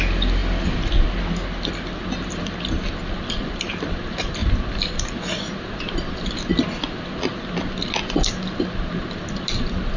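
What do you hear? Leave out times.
A person chewing and biting chicken close to the microphone, with many small, irregular wet clicks of lips and mouth throughout.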